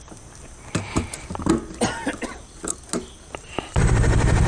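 A few sharp clicks and knocks, then a motorcycle engine starts suddenly about four seconds in and runs with a steady, rapid beat.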